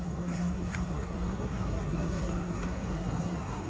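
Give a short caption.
Steady low motor hum with a few faint ticks.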